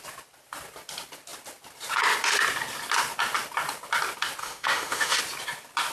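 Plastic body of a Viltrox JY680A speedlight squeezed and twisted in the hands: faint rubbing and a run of light clicks from about two seconds in. This is a flex test for creaking seams, and no creak stands out.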